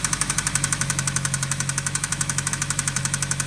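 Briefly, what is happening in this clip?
Mitsubishi Lancer Evolution IX's turbocharged MIVEC four-cylinder engine idling with a loud noise from the cylinder head on the driver-side intake side. The noise used to come in around 4000 rpm and is now present at idle, and the owner suspects a lifter.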